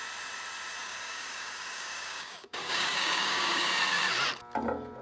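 Power drill boring holes in PVC pipe: it runs steadily for about three seconds, stops briefly, then runs louder for about two seconds as the bit cuts through the plastic.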